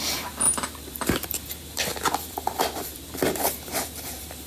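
Craft supplies handled on a tabletop: a few short, sharp clicks and taps, the loudest about three seconds in, with faint rustling between.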